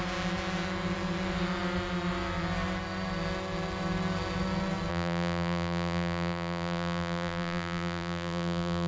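Quadcopter drone's motors and propellers running steadily while it hovers, heard from the camera on board: a loud, even hum made of several steady tones, with a thin high whine above it.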